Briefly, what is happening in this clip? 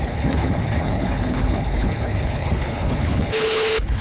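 Forklift engine running steadily.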